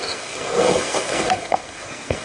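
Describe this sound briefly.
Footsteps rustling and crackling through ferns and leaf litter.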